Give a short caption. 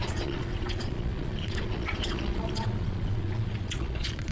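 Fingers mixing rice and mutton curry by hand, close to the microphone: a steady run of small wet clicks.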